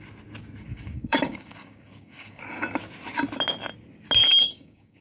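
Pieces of steel rail knocking and clinking as a cut-away section of the rail is worked loose and lifted out: a sharp knock just over a second in, a cluster of clinks around three seconds, and the loudest knock near four and a half seconds, ringing briefly.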